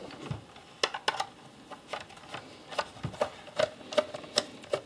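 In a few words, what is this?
screwdriver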